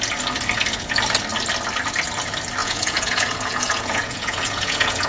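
Water from a Frigidaire refrigerator's ice-maker fill valve running steadily and splashing into the ice maker tray, a flush to clear stale water out of the filter and water lines.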